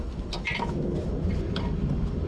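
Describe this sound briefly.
A few sharp plastic clicks and knocks as the wiring connectors are unplugged from the back of a Smart Fortwo headlamp and the plastic lamp housing is handled.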